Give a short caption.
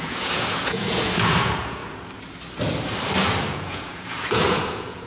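Pages of a thick paperback comic album being turned one after another. Each turn is a rising swish of paper ending in a sharp slap as the page drops flat, about six slaps in all, falling roughly in pairs.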